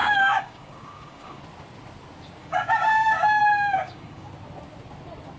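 Two rooster crows: one at the very start and another about two and a half seconds in, each lasting about a second.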